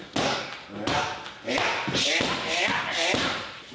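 Strikes landing on Muay Thai pads: five sharp smacks, roughly a second apart or a little less.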